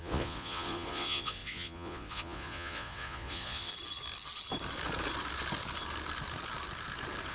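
Fishing reel being cranked, its gears clicking as line is wound in with a fish on.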